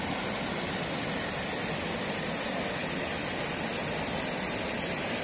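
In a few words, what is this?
waterfall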